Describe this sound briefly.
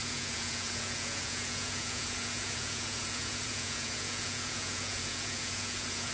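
Anderson Stratos Pro CNC router machinery running steadily.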